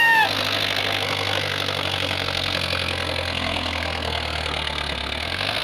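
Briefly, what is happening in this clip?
HMT 5911 tractor's diesel engine running steadily.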